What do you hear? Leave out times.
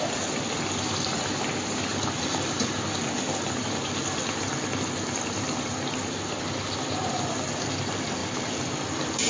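Oil sizzling steadily around a folded dough pastry deep-frying on a low flame.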